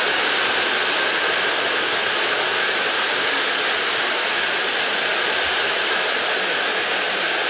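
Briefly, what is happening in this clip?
Steam tank locomotive hissing steam in a loud, steady rush that slowly fades.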